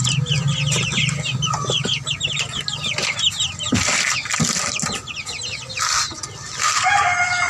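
A brooder full of young chicks peeping, a rapid chorus of short, falling high peeps that thins out after the first few seconds. A few knocks come through, and near the end a longer held call from a chicken.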